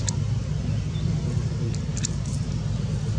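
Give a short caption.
Steady low rumble with a few faint, brief high-pitched ticks scattered through it.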